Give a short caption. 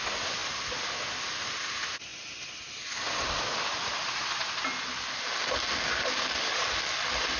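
Ground chicken sizzling in a hot stainless steel skillet as it is stirred, with a few sharp scrapes and clicks.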